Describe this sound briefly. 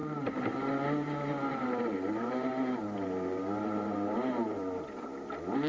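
Radio-controlled model boat's motor running.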